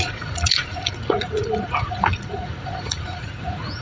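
Macaque chewing food: wet, scattered clicks and squishes of its mouth. Behind it a faint short note repeats evenly, about three times a second.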